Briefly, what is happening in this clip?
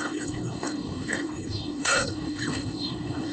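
Spoon stirring dry flour and cocoa powder in a glass bowl.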